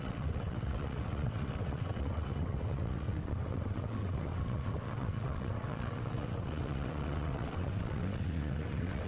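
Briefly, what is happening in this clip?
Single-cylinder sport motorcycle engine running under way, loud, with heavy wind rush on the microphone.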